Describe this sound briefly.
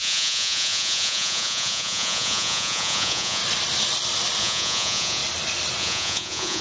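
Potol (pointed gourd) pieces sizzling in mustard oil in a frying pan, a steady hiss.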